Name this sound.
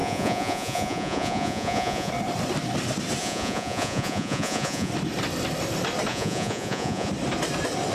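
train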